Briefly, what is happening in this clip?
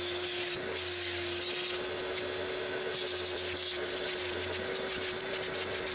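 A machine running with a steady hum that holds one pitch throughout, under a lower hum that comes and goes. Over it is the scratchy rustle of a microfiber towel wiping a car's interior door panel.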